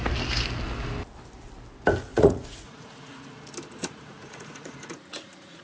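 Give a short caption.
Bar clamps and pipe clamps being set and tightened on a glued-up laminated 2x4 benchtop: scattered clicks and knocks of metal clamp parts and wooden cauls, in a few short clusters.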